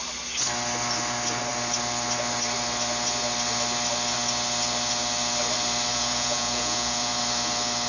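TIG welding arc on steel: a sharp crack as the arc strikes about half a second in, then a steady electric hum as the arc burns.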